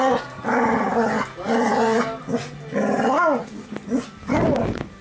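A small puppy growling in a play fight: a run of four short, pitched growls about a second apart, each bending up and down, followed by a shorter, rougher sound near the end.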